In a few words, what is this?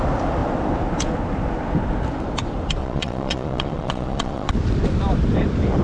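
knife on rock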